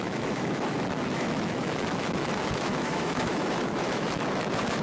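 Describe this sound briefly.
Honda Dio ZX 50 cc two-stroke scooter engine of a road-legal kart running hard at speed, heard close up, mixed with heavy wind buffeting on the microphone.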